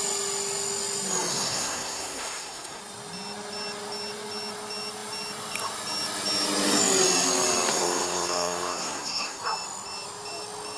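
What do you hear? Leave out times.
450-size electric RC helicopter (HK450 V2) in flight: the Turnigy SK3 2839 3600KV brushless motor and geartrain whine over the buzz of the main rotor. The pitch of the whine shifts up and down several times as the helicopter manoeuvres.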